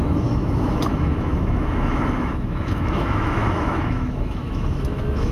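Steady road and engine noise inside a moving car's cabin, picked up by a dashcam microphone.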